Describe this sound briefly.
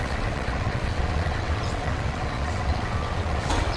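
Low, steady rumble of a distant Alsthom diesel-electric locomotive running as it approaches along the line, with faint brief hissy swishes over it.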